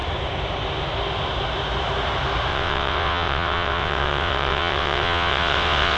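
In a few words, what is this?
aircraft engine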